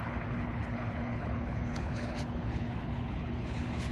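Steady outdoor background noise: a low rumble with a constant hum underneath, and a few faint brief ticks or rustles.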